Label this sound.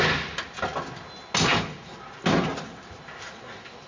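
knocking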